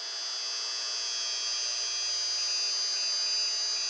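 Induction hot plate at 1,800 watts, powered by a modified sine wave inverter, with a copper-clad frying pan on the coil, giving off a steady high-pitched buzz.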